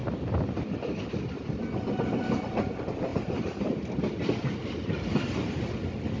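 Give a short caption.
A Pakistan Railways passenger train running along the line, heard from on board: a steady noise of wheels on the rails with a continuous clickety-clack over the rail joints.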